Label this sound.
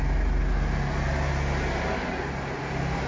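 background rumble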